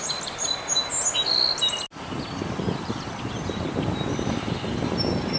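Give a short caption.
Outdoor ambience: songbirds chirping on and off over a faint steady hiss.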